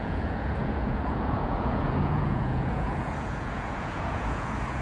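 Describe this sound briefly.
Road traffic running by: passing vehicles' engine hum and tyre noise, with heavier vehicles coming and going several times.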